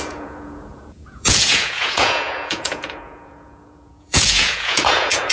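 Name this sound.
rifle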